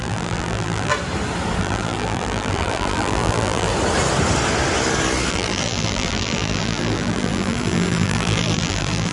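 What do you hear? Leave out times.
Street traffic: cars and motorcycles passing close by over a steady road hum, each one swelling and fading as it goes past.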